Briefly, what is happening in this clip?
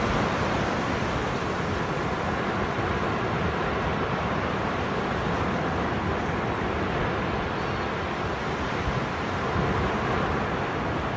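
Surf breaking and washing up a sandy beach.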